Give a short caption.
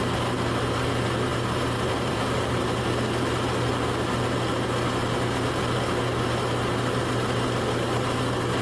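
Small motor running steadily, driving a miniature DIY grain mill through a belt, with a loud, even hum.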